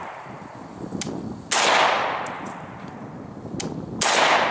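I.O. Hellpup 7.62x39 AK pistol firing two single shots about two and a half seconds apart, each sharp crack followed by a long echo that dies away.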